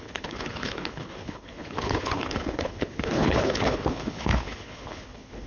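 Rustling and crinkling of a disposable coverall's papery fabric rubbing against the phone's microphone, with scattered sharp clicks of handling noise; the rustle gets louder about three seconds in and dies down near the end.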